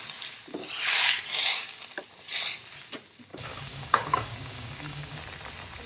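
A steel spoon stirring a watery potato curry in a steel kadhai, with sloshing swishes and a few clinks against the pan. From about halfway it gives way to the steadier bubbling of the curry simmering on the boil.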